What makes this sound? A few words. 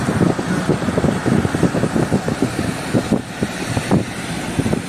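car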